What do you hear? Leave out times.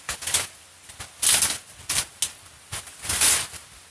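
Irregular rustling and crackling of leaves and stalks as a person pushes through and handles tall leafy plants.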